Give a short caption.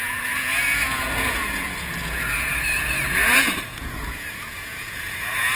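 Snowmobile engine running at high revs as the sled races up a jump ramp and flies through the air.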